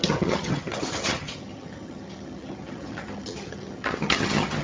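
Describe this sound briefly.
Burmese kitten scrambling about on a hard-shell backpack and carpet: claws scratching and scrabbling on the plastic shell, with light knocks and thumps. Two single knocks come early.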